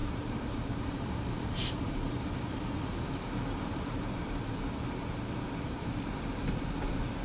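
Steady low rumble of a car's engine and tyres heard from inside the cabin while driving slowly, with a short hiss about one and a half seconds in.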